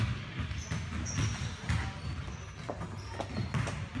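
Gym sounds: irregular thuds and knocks, roughly every half second, with a few short high squeaks.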